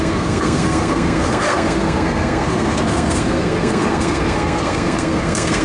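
Train station platform ambience: a steady low hum and hiss, with one brief swishing sound a little under two seconds in.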